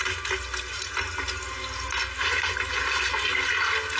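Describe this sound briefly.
Water poured from a plastic basin onto a hot metal mould holding freshly cast gold rings, quenching them.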